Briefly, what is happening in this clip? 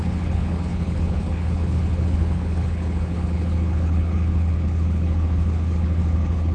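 Farm tractor engine running steadily as the tractor drives along a gravel road, heard from inside the cab.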